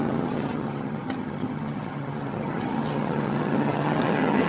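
Steady outdoor background noise with a few faint clicks from hands working the alternator and its drive belt.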